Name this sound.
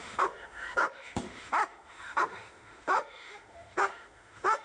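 dog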